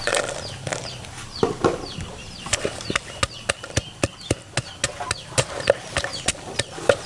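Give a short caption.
Cleaver cutting food on a wooden chopping board.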